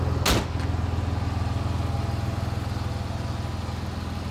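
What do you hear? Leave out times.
Audi V6 engine running.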